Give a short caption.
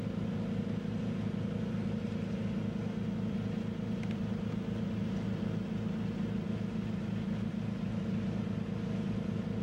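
Engine running at a constant speed: a steady low hum that does not change.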